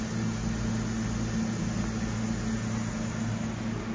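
Haas VF-2SS vertical machining center running with its spindle turning at about 500 rpm and no cutting load: a steady hum.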